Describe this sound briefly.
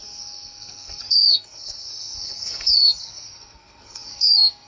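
Caged female white-eyes calling.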